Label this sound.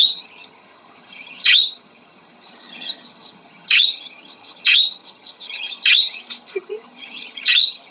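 budgie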